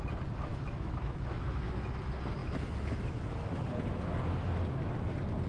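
Several motorcycle engines running steadily at road speed, a continuous low rumble with road noise.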